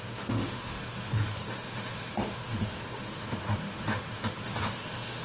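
Objects being handled on a counter: three sharp knocks about a half, one and a half and two and a half seconds in, then a run of lighter taps and clinks, over a steady hum.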